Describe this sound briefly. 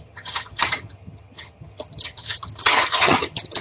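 Foil and clear plastic trading-card pack wrappers being torn open and crinkled by hand, in repeated irregular bursts of crackling.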